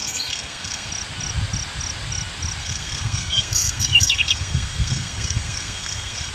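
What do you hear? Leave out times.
Tropical forest ambience.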